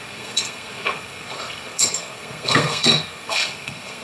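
Several faint, sharp clicks and light taps, scattered irregularly: a glass oil-lamp chimney knocking against the metal burner as it is lowered into place.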